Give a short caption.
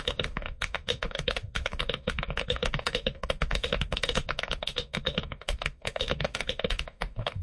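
Continuous fast typing on an FL Esports CMK98 full-size mechanical keyboard fitted with Kailh Box Red linear switches and PBT SA-profile keycaps, heard close up as a dense, steady run of keystroke clacks. The sound is not too loud and a little listless, lacking oomph.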